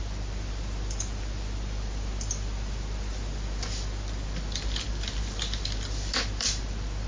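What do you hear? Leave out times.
Computer mouse clicks and keyboard typing.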